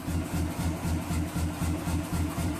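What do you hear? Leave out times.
Self-contained air power hammer idling: its motor and compressor running with a fast, even, low chugging beat, the ram not striking.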